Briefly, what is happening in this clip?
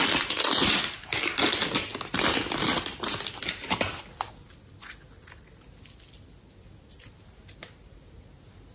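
Soft slime and clay being handled: squeezed from a plastic piping bag and pressed out of plastic moulds into a glass dish.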